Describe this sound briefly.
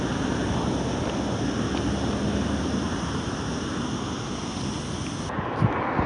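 Street traffic going by on a city road, a steady rush that swells gently and eases, with wind buffeting the phone's microphone.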